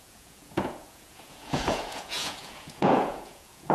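Click-lock floor plank being knocked down and locked into place on a subfloor: about five short, uneven wooden knocks, the loudest about two and a half seconds in.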